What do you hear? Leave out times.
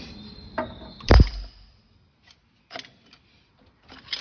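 Hand work on an old jeep engine's ignition parts, the distributor cap and its plug leads.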